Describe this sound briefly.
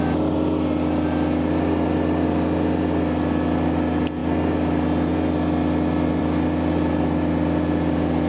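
Kubota BX23S compact tractor's three-cylinder diesel engine running at a steady speed while the loader grapple works.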